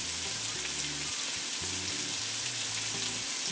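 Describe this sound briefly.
Chopped onion and garlic sizzling in hot oil in a nonstick pan, with occasional clicks and scrapes of a plastic spoon stirring them.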